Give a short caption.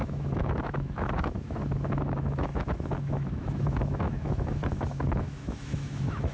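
Motorboat engine running under way, a steady hum under heavy wind buffeting on the microphone and splashes of water against the boat.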